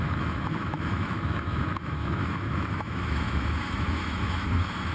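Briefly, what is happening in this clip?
800 cc two-stroke snowmobile engine running at speed under throttle, loud and continuous, with a few brief dips in the note where the throttle eases or the sled hits bumps.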